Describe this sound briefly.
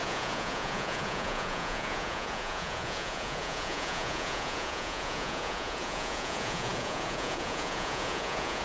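Ocean surf.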